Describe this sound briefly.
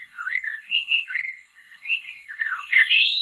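A songbird singing rapid, varied whistled phrases in short bursts, with brief pauses between them.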